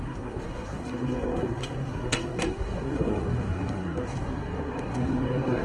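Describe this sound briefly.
Screwdriver clicks and light metal taps as a copper heatsink is screwed back onto a cable modem's circuit board.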